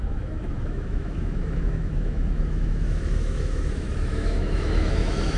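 Road traffic on a city street: a steady low rumble of passing cars.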